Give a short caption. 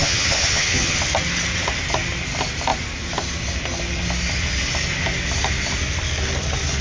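Small electric motor and gearing of a 1/32-scale RC tractor truck running, heard as a steady crackling hiss with a low hum and many light, irregular ticks.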